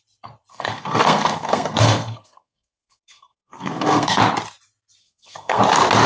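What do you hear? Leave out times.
Giant plastic Rubik's cube being turned by hand: bursts of plastic clacking and rattling as the layers rotate, with short pauses between turns.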